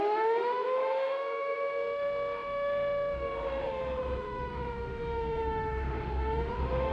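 Air-raid siren winding up to a steady wail of two close, clashing tones, dipping in pitch and climbing back near the end. A low rumble joins beneath it about one and a half seconds in.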